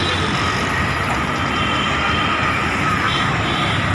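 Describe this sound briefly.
Steady city street traffic noise: a continuous hum of passing cars, motorbikes and auto-rickshaws.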